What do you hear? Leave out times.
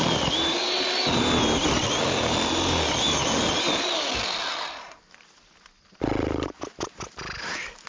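Chainsaw cutting through lilac trunks with a wavering high whine, in two long runs.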